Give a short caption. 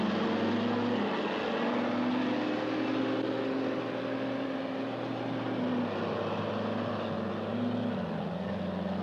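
A few short knocks.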